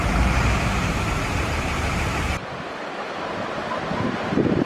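Heavy diesel vehicle engine running with a steady low rumble. About two and a half seconds in it cuts off abruptly and gives way to a quieter, steady hiss.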